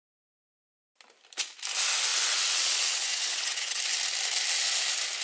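Hundreds of small beads spilling out of a toy microwave and scattering across a hard tabletop: a dense clattering rattle that starts about one and a half seconds in, after a click or two, and thins out near the end.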